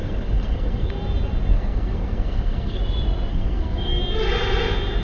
Soundscapes > Urban
Inde cars klaxons far away
In Jaipur, India,9PM 08/08/2016 Cars klaxons and a man sing far away